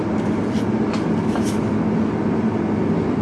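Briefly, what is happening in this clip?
Steady low hum and drone of background noise.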